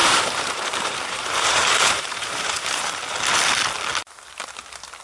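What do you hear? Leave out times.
A plastic tarp crinkling and rustling as it is handled and tipped out with a load of moss.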